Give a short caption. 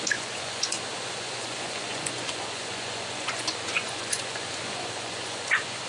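Irregular wet squelches, drips and light clicks from raw seafood being handled, scattered over a steady background.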